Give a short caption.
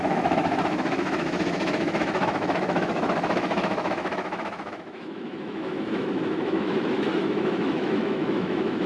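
Archive recording of a BR Britannia Class two-cylinder steam locomotive working hard under steam, a dense, continuous sound of exhaust and running.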